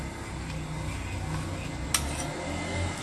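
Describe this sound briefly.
A metal spoon clicking and scraping against a small ceramic bowl in a few faint, scattered taps while a yeast-and-water mixture is scooped out and poured onto flour.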